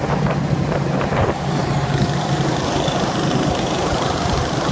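Go-kart engines running, a steady engine hum under a loud rushing noise, with wind rumbling on the microphone.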